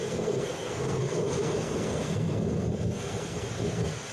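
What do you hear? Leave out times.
Thunderstorm.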